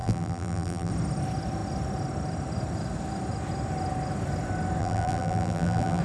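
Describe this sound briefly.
Distant outdoor tornado warning siren sounding a faint, steady tone for a scheduled siren test, with insects chirping faintly in the background.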